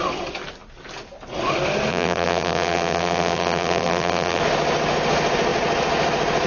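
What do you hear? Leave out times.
Electric sewing machine stitching tarp in three long steady runs.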